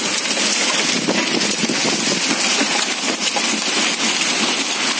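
Hailstorm: thick hailstones and rain pelting the road and a concrete step, a dense, steady patter of many small hard hits.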